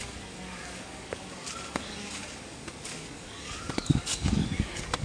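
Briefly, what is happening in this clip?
Crows cawing faintly now and then over quiet outdoor background noise.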